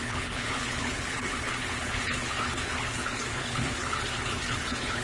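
Water running steadily from a tap, heard faintly.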